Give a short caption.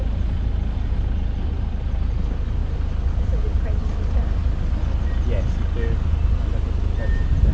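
Open game-drive vehicle driving slowly along a dirt track: a steady low engine and road rumble.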